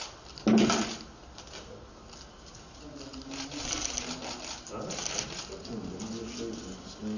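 Crinkling of an adhesive bandage wrapper being opened and the bandage pressed onto the arm, in two short bursts around the middle, with low murmured voices. A short loud sound about half a second in is the loudest thing.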